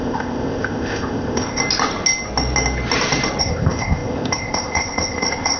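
Metal bar spoon clinking repeatedly against a glass mixing glass as the cocktail is stirred, starting about one and a half seconds in, with several light ringing clinks a second.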